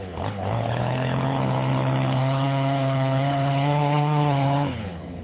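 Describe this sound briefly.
Erman HM5200A two-stroke gas chainsaw revved up and down a few times.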